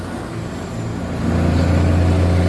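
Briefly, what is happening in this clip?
Truck engine running, heard from inside the cab while driving.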